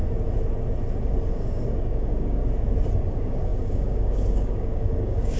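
Nissan X-Trail running at low speed, heard from inside the cabin while it is manoeuvred in a tight space: a steady low rumble with a steady hum, and a few short faint hisses.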